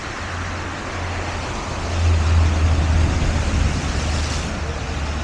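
Ocean waves washing in and breaking against dark volcanic shore rocks: a steady rush of surf over a low rumble, which swells about one and a half seconds in and then eases.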